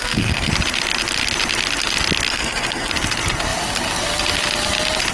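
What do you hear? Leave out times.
Footsteps and handheld-camera handling noise while walking behind a dog, with scattered clicks and a few soft thumps.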